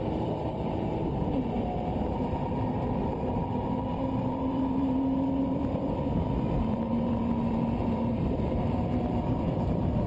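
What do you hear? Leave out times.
BMW Z4 engine heard from inside the cabin at speed, with road noise beneath. The engine note climbs with the revs and drops back at gear changes, several times.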